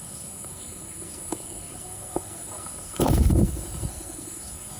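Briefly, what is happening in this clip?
Steady high-pitched insect chorus with faint, scattered bird calls.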